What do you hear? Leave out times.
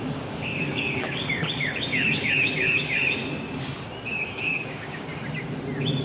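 A bird singing in the background: runs of fast repeated chirps with steady whistled notes between them.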